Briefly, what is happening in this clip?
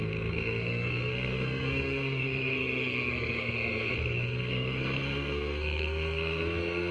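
YCF 125cc single-cylinder four-stroke pit bike engine, heard from on board, revving hard through the gears: pitch climbs repeatedly on the throttle, drops suddenly at shifts and falls away when backing off for corners.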